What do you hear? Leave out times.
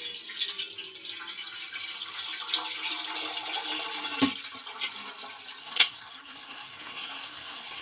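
Milky starch water from boiled rice pouring out of a tipped stainless steel pot, through the gap under a clamped steel plate, into a steel pot below.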